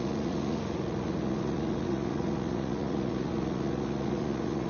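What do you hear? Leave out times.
LG direct-drive front-loading washing machine spinning an unbalanced load of dark laundry.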